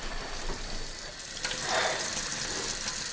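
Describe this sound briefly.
Water running from a kitchen tap into a sink, with irregular splashes as someone washes under it.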